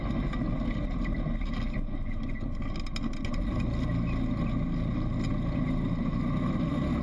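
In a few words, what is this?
ATV engine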